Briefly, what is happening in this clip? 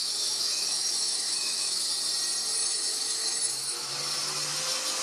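An electric router on a lathe copying attachment runs with a steady high whine, milling a turning wooden blank into a cylinder on a small wood lathe.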